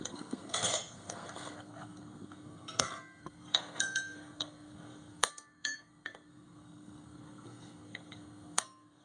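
Toddler's toy xylophone, its coloured bars struck unevenly with a wooden mallet: a string of irregular clinks, several ringing briefly, mixed with knocks and clatter as the mallets and toy are handled.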